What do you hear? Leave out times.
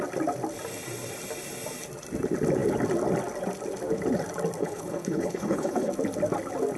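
A scuba diver's regulator breathing underwater.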